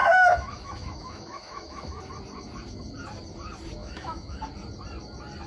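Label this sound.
rooster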